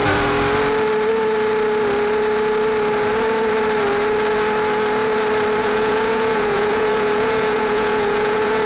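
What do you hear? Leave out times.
Mini quadcopter's brushless motors and propellers whining steadily, the pitch wavering and dipping as the throttle changes.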